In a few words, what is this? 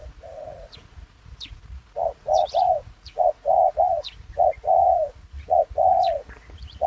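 dove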